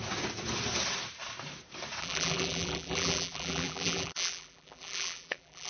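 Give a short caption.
A wooden rolling pin rubbing and crushing dry beans against a woven bamboo tray, a steady gritty rubbing, to loosen their husks.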